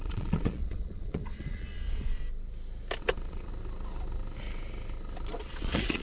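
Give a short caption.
Car engine running with a steady low rumble while the vehicle is slowly repositioned, with a few sharp clicks.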